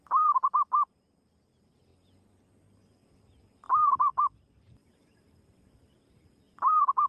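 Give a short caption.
Zebra dove (perkutut) calling, used as a lure call.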